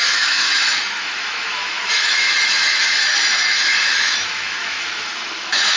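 A power tool running in spells on a building site, giving a harsh hiss. It drops away about a second in, comes back weaker, then returns suddenly at full strength about five and a half seconds in.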